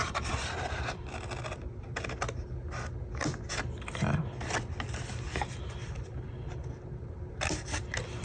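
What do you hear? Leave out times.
Scissors cutting through cardstock: a run of short snips and the rasp of the blades along the paper, with a few louder clicks.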